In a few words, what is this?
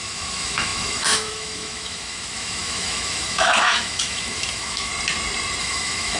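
tongs and dishes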